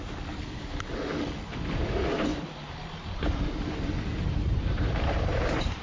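Mountain bike ridden over a dirt trail: tyres rolling and wind rumbling on the helmet camera, with a few sharp knocks from the bike over bumps.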